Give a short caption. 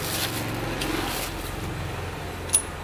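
Plastic wrapping and a cardboard sleeve crinkling and rustling as a new part is unwrapped by hand.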